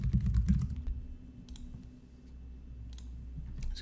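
Typing on a computer keyboard: a quick run of keystrokes in the first second, then a few scattered key clicks.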